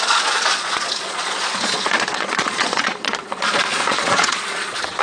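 Crackling and crunching close to the microphone: a busy run of small clicks that thickens about halfway through.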